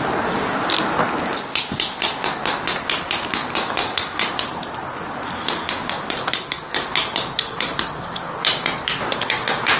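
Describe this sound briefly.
A spoon tapping the back of a halved pomegranate to knock the seeds out.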